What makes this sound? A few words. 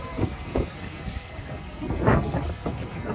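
wind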